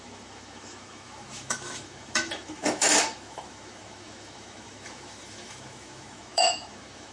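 Metal kitchen pots and utensils clattering: a few short knocks and scrapes about one and a half to three seconds in, then a single ringing metal clink near the end.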